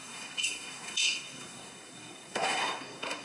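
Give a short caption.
Cutlery clinking and scraping against a plate: a dozen or so short, irregular clicks and scrapes.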